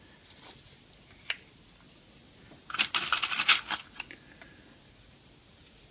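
A single sharp click, then about a second of crackling, crinkling handling noise from hands working with small workshop parts.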